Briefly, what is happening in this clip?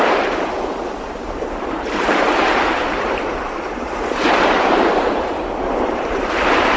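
Small waves breaking and washing up on a sandy shore.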